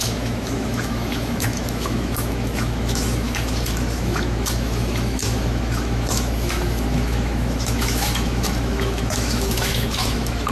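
Wire potato masher mashing tomatoes, onion and garlic in a stainless steel bowl for tomato choka: wet squishing with frequent light clicks and taps of metal on metal. A steady low hum runs underneath.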